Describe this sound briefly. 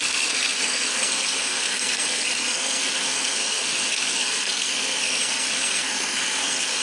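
A few scattered clinks and knocks as ice goes into a glass blender jar.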